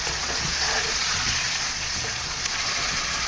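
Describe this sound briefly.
Marinated beef sizzling steadily in hot oil with fried onions and whole spices in a frying pan, the first stage of browning the meat for biryani.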